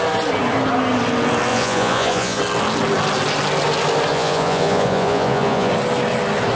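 A pack of Super Late Model stock cars racing on a paved oval, their V8 engines running hard. The pitches of several engines overlap and shift slowly up and down as the field goes by.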